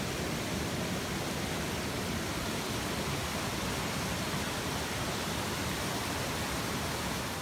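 Loud, steady rush of falling water, like a small waterfall heard close up. It dips slightly just before the end.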